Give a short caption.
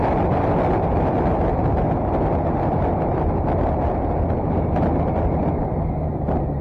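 Wind blasting across the microphone of a Kawasaki ZX-10 sportbike riding at speed, over the steady drone of its inline-four engine.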